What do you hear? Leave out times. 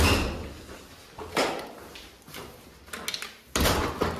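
A door being opened and shut, with a series of knocks and thuds.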